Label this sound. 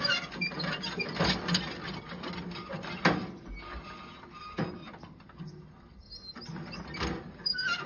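hand-cranked engine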